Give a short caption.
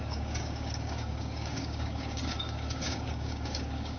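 Mahindra tractor's diesel engine running steadily as it pulls a seed drill through tilled soil.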